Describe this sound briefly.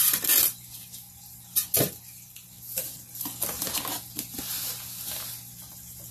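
Packaging of a shipped reptile box being torn open and crinkled by hand.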